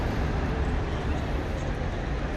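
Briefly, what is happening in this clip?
Steady city street ambience: a continuous low rumble of road traffic.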